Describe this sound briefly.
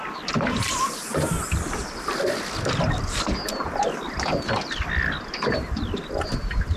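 Small waves lapping and slapping against the hull of a small aluminium boat, with irregular knocks and splashes over a low rumble.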